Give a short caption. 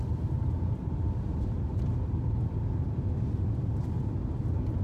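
Road noise inside a moving car.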